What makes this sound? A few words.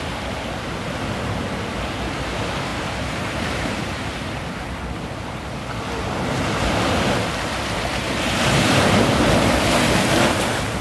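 ocean waves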